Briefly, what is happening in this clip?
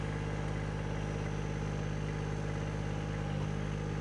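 Weedoo aquatic weed-harvester workboat's engine idling steadily, a constant low hum with no change in speed.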